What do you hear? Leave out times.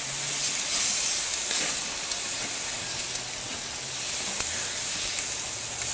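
Split whole chickens sizzling faintly on the grates of a Weber gas grill, a steady hiss of fat and juices, as they are turned over with a pigtail food flipper, with a few light clicks.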